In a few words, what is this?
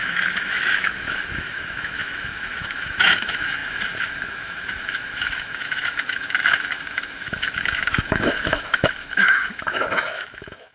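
knocking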